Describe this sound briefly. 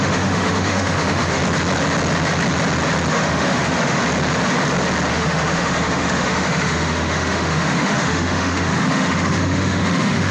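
A Boeing B-29 Superfortress's Wright R-3350 radial piston engines running on the ground, a loud steady drone with a low throb that pulses unevenly.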